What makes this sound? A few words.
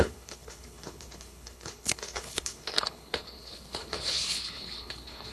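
turntable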